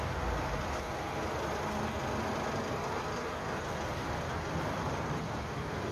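Steady city street noise: traffic running along the road with a continuous low rumble.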